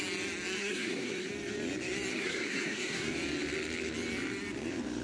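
A pack of motocross bikes racing past, many engines revving up and down at once through a corner.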